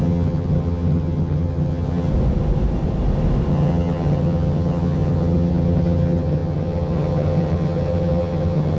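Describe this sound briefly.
Automatic car wash machinery, its water spray and drying blowers, heard from inside the car.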